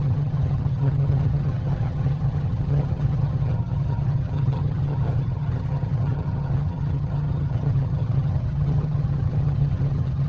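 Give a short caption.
Lowe's-branded riding mower's 18-horsepower Briggs & Stratton twin-cylinder engine running at a steady speed as the mower is driven along, on a newly fitted carburetor.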